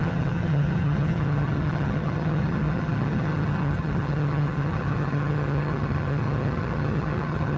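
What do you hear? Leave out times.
Honda Fit Hybrid with an aftermarket Kakimoto Kai muffler driving.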